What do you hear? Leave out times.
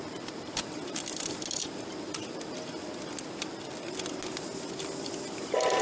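Sparse light clicks, taps and rattles of hands fitting new toothed timing belts over the cam pulleys and tensioners of a Ducati 1098S engine.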